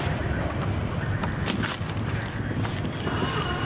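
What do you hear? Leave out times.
Busy roadside food-stall din: steady traffic noise and background voices, with scattered clicks and knocks of a serving spoon against the aluminium rice pot and foil takeaway trays.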